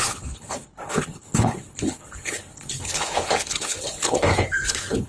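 Cardboard packaging and a paper invoice being handled and unfolded: irregular rustling and crinkling with scattered soft taps.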